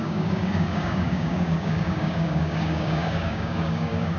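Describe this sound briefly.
Engines of several Lightning Rod saloon race cars running together around an oval track, a steady low drone.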